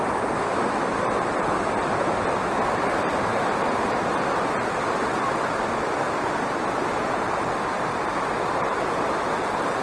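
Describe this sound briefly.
Mountain stream and waterfall rushing over rocks: a loud, steady rush of water.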